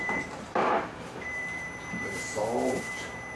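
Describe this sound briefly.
Kitchen work at the counter: several sharp knocks and clatters of pots, utensils and containers being handled.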